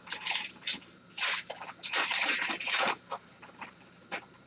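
Foil wrapper of a hockey card pack being torn open and crinkled by hand, in irregular bursts of crackle for about three seconds, followed by a few light ticks as the cards are handled.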